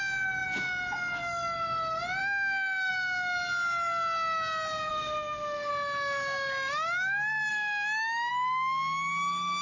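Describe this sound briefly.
Fire engine siren wailing. Its pitch slides slowly down and is pushed back up several times.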